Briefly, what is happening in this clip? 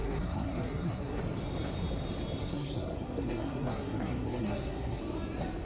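Humsafar Express passenger train, an electric locomotive and its LHB coaches, rolling past at departure: a steady rumble and clatter of wheels on the track, with brief high-pitched wheel squeals now and then.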